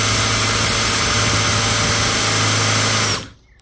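Power drill spinning a large bit at high speed, boring through a carbon-fibre roof panel into the adhesive beneath; a steady motor whine that cuts off suddenly about three and a half seconds in, leaving faint birdsong.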